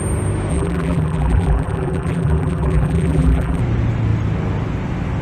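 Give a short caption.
Traffic noise from a queue of rush-hour cars and vans, stopped and creeping forward.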